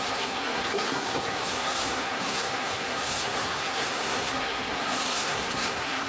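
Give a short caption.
Steady running noise of a moving sleeper express train, heard inside the carriage, with a few brief clicks on top.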